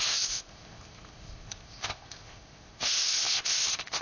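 Canned compressed air sprayed in hissing bursts at a laptop's dust-clogged cooling fan: one burst cuts off about half a second in, a small click follows near two seconds, and a second burst starts about three seconds in, breaking briefly near four seconds.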